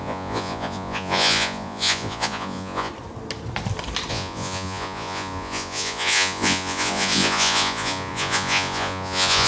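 Shiny plastic dog-treat bag crinkling and rustling as it is handled, in irregular crackles, with louder bursts about a second in and twice more later.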